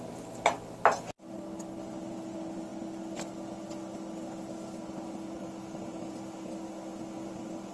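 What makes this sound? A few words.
knife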